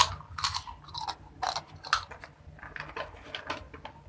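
Someone biting and chewing crunchy food: about five loud crunches in the first two and a half seconds, then fainter chewing.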